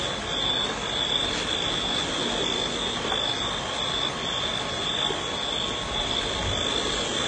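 Night-time chorus of calling animals: a steady high-pitched trill, broken by brief gaps about once a second, over a constant hiss.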